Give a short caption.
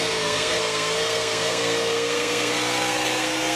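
Pulling pickup's engine at full throttle, hauling a weight-transfer sled down a dirt track.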